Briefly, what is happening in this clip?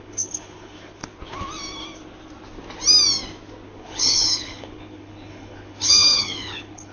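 Ragdoll kitten meowing over and over.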